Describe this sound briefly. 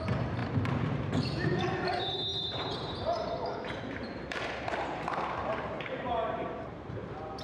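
Basketball being dribbled on a hardwood gym floor, bouncing again and again, amid indistinct shouts of players in the hall.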